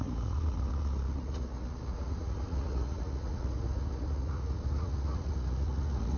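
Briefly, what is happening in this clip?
Harley-Davidson Dyna V-twin with Bassani exhaust running steadily at highway cruising speed, with wind rush over the bike-mounted microphone.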